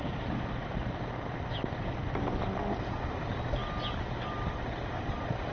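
Outdoor ambience: a steady low rumble with a sharp tap about one and a half seconds in, two short faint beeps a little past the middle, and a few brief high chirps.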